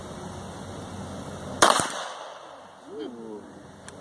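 Single shot from a Defenzia M09 less-lethal pistol firing a rubber impact round, a sharp crack a little under two seconds in, followed by a fainter second crack and a short echo. A brief voice sound follows about a second later.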